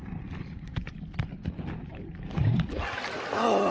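Churning waterfall-pool water heard through a phone microphone held underwater: a muffled rumble and bubbling with the high sounds cut off. About three seconds in the microphone comes up out of the water, the open-air rush of water returns, and a man shouts and laughs.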